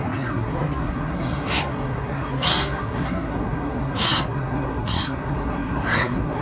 Oslo, Opera House [hatoriyumi] - Gabbiani, bambini e traffico lontano
Gabbiani, bambini e traffico lontano